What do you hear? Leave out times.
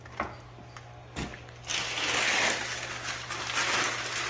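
Crumpled brown kraft packing paper rustling and crinkling as it is pulled out of a cardboard shipping box.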